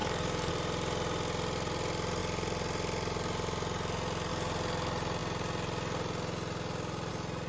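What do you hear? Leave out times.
Denyo GAW155ES engine welder-generator running steadily on its single-cylinder Yamaha MZ300 296 cc petrol engine, with an even, unchanging pitch.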